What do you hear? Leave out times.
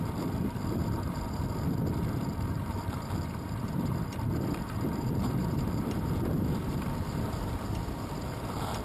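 Wind buffeting the microphone of a handlebar-mounted GoPro Hero 2 on a moving bicycle, a steady low rumble mixed with road noise and jolts from the pavement.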